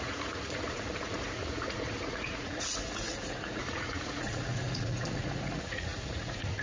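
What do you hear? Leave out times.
Boiled potato halves deep-frying in hot oil: steady sizzling and bubbling, with a few sharp clicks of the steel ladle against the pan.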